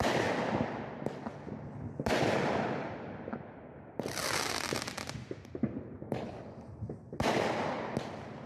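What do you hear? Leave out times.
Consumer aerial fireworks going off in quick succession.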